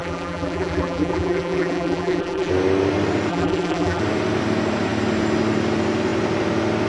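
Heavy steel-mill machinery running: a steady drone with a low hum. A motor whine rises about half a second in, then holds a steady pitch.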